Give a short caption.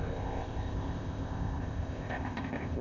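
Lamborghini Aventador SVJ V12 with a Gintani F1 exhaust, over steady road and wind noise.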